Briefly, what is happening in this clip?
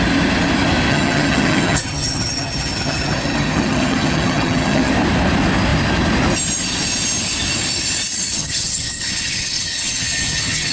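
Freight train of tank cars and covered hoppers rolling past, a steady rumble and clatter of steel wheels on rail. High-pitched wheel squeals come and go several times.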